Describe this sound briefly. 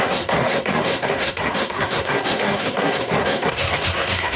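Hand-pulled string food chopper worked in a fast, even rhythm: the cord zips out and recoils again and again while the blades spin and chop vegetables in the plastic bowl.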